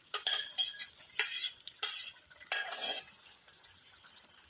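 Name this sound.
spatula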